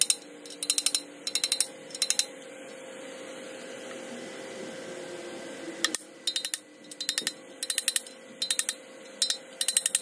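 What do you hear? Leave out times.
Hammer striking a steel plug driver to seat brass core plugs into a Ford 351 Windsor cast-iron engine block.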